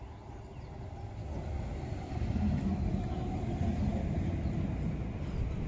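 Passenger train moving alongside a station platform: a steady rumble of wheels on the rails, growing louder about two seconds in.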